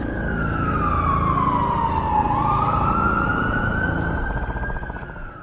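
An emergency-vehicle siren wailing. Its pitch slides down for about three seconds, swings back up, then sinks slowly as it fades away near the end, over a low steady drone.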